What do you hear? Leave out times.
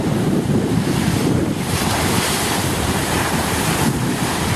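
Wind buffeting the microphone over the wash of Atlantic surf: a continuous rushing noise, heaviest in the low range, that swells and dips with the gusts.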